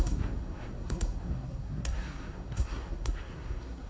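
Computer mouse clicking: several sharp, scattered clicks as an on-screen document is enlarged.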